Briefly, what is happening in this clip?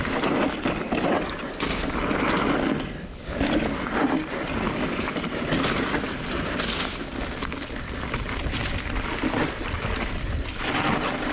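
Mountain bike ridden over a dirt forest trail: tyres rolling over loose dirt and roots, the bike rattling and knocking over bumps, with a few harder jolts along the way.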